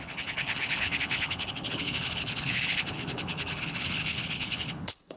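Magpies chattering in a rapid rattle, about ten notes a second. About five seconds in comes a single sharp shot from a .22 FX Crown pre-charged pneumatic air rifle firing a slug, the loudest sound here.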